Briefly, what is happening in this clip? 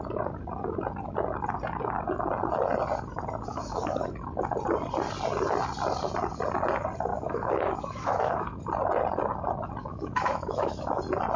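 Wind buffeting the microphone of a phone mounted on a moving bicycle's handlebar: a continuous, gusty, uneven noise that swells and dips irregularly.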